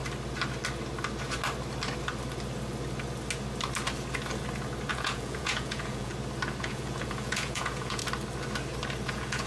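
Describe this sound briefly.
Bacon frying in a pan.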